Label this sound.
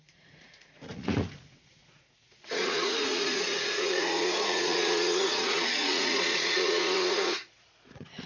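power tool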